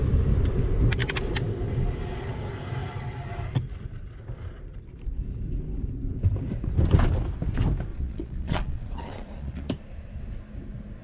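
Wind rumbling on the microphone and road noise of a bicycle ride, dying down over the first half as the bicycle slows and stops. A quick run of clicks about a second in, then several sharp clicks and knocks as the bicycle is brought to rest.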